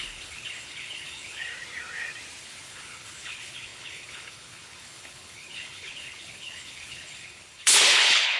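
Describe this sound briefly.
Birds calling faintly.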